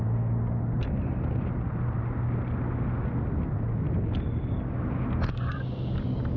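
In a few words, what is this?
jet ski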